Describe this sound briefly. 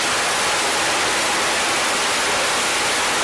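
Twin jet engines of an F/A-18 held at full afterburner on a carrier catapult, waiting to launch: a loud, steady rushing noise that stays unchanged throughout.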